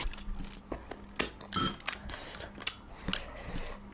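Close-up eating sounds: chewing and wet mouth clicks as rice and chicken curry are eaten by hand, with two louder smacks a little under two seconds in.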